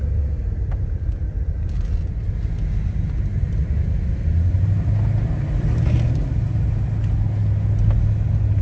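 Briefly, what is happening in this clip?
Car's engine and tyre noise heard from inside the cabin while driving slowly, a steady low rumble.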